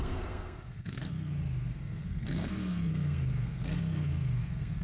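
Motorcycle engine sound: three sharp revving surges about a second and a half apart, each dropping away in pitch.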